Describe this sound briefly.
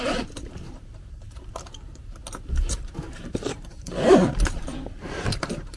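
Hand tools clinking, clicking and scraping on a furnace blower wheel's hub and set screw. The clicks come scattered.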